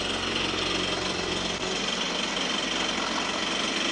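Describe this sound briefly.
Kawasaki STX-15F jet ski's four-stroke, four-cylinder engine idling steadily out of the water while it is flushed with fresh water, warming up before winterizing. Water splashes out of the exhaust outlet onto the concrete.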